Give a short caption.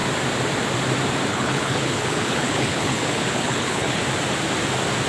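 Steady rushing of a river flowing below the cave, an even noise that holds at one level throughout.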